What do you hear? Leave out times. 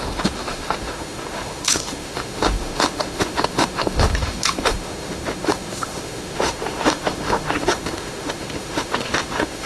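Close-miked chewing of stir-fried instant noodles and fried egg: irregular wet mouth clicks and smacks.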